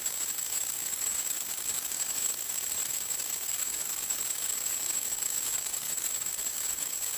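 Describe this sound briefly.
Steady radio static hiss, heavier in the highs, with a constant high-pitched whine on top: the empty audio channel of an analog FPV video link recorded at the receiver.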